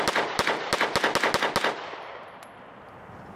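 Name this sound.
carbine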